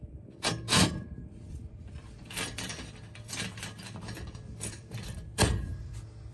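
Sharp metallic clicks and knocks as an aluminium solar racking bracket is handled and shifted on its rail, over a steady low hum. The loudest knocks come about half a second in and again near the end.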